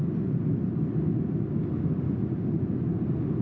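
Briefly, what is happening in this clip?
Steady cabin noise inside a Boeing 787-8 airliner in flight: a low, even rush of engine and airflow noise.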